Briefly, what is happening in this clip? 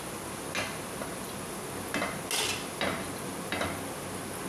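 Boiled basmati rice being spooned into a cooking pot, the spoon knocking and scraping against the strainer and the pot.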